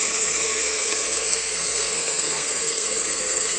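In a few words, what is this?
running water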